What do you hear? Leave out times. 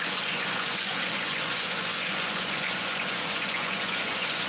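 Oyster fritters deep-frying in a wok of hot oil: a steady sizzle with many small crackling pops.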